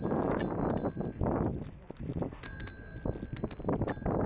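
Bicycle bell rung several times, mostly in quick pairs ("ting ting"), over a steady rushing noise of the ride.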